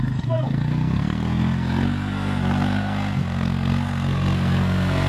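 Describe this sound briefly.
ATV engine running under load, its pitch stepping up and down with the throttle.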